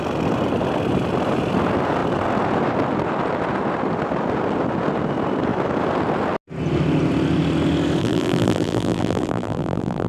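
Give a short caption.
Wind rushing over the microphone on a moving motorcycle, with the bike's engine running as a steady low hum underneath.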